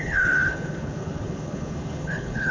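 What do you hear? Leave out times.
Malabar whistling thrush singing.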